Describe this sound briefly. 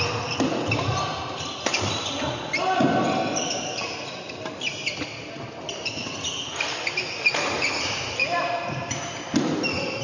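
Badminton doubles rally.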